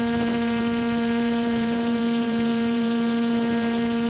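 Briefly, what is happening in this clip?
Motor and propeller of a model paramotor running at a constant speed, heard as a steady, even-pitched hum with a stack of overtones over faint wind.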